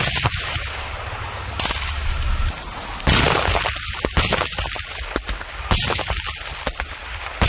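Sharp bangs from military pyrotechnic artillery and battle simulators going off one after another, a couple of seconds apart. The three loudest come in the latter part.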